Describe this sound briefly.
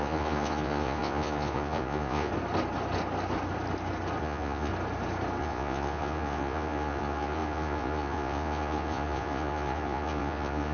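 Tractor diesel engine running steadily under load, driving a hydraulic auger hole digger as it bores into soil and lifts out.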